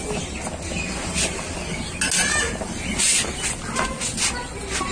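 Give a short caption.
Metal cookware clattering: a wok and steel bowls and pots knocking and scraping against each other in irregular clanks.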